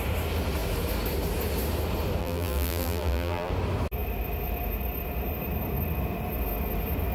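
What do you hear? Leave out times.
Washington Metro train running through an underground station: loud, steady wheel-and-rail noise with thin, steady squealing tones from the wheels.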